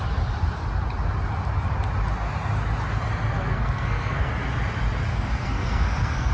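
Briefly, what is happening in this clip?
Distant road traffic: a steady, low rumble of background noise.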